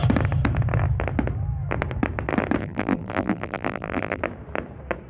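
Aerial fireworks display: a rapid run of sharp cracks, pops and bangs from bursting shells and crackling stars, thinning out and getting quieter toward the end.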